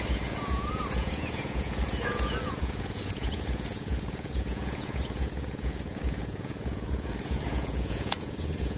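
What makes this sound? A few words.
bird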